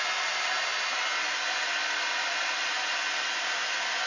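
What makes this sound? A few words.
hair dryer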